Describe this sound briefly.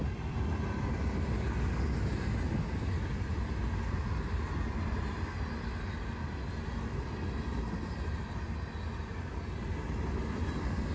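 Freight train cars rolling past at close range: a steady noise of steel wheels running on the rails, heaviest in the low end, with no break.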